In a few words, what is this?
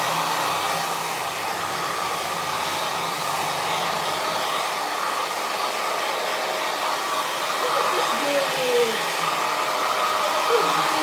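hair dryer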